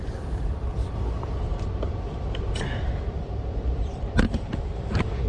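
Steady low rumble and hum inside an Indian Railways 3rd AC sleeper coach, with a few sharp knocks in the second half as things are handled at the berth.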